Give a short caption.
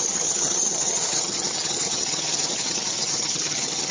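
Supercharged drag-racing car engine idling loudly and steadily as the car creeps forward.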